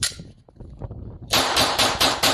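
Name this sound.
pistol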